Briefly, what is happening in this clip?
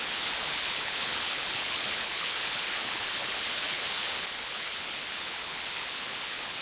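Speaker-test noise.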